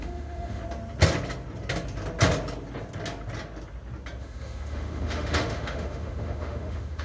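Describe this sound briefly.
Caterpillar 320 hydraulic excavator working: its diesel engine runs in a steady low rumble with a held hum, while the steel bucket digs, scrapes and knocks against rocky soil in irregular sharp clanks.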